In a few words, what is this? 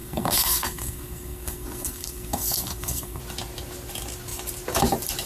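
paper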